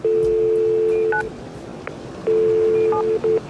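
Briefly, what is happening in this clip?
Telephone tones.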